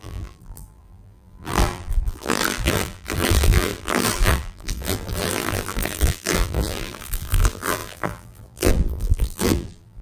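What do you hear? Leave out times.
Slime being squished, stretched and pressed by hand, giving irregular sticky clicks and crackly pops.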